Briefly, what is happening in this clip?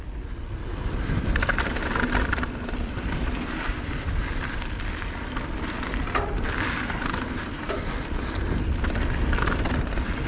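Mountain bike rolling fast down a dirt trail: steady wind rumble on the microphone, tyres on loose gravel and dirt, and frequent rattles and knocks of the bike over bumps.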